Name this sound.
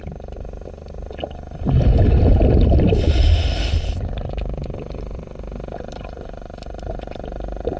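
diver breathing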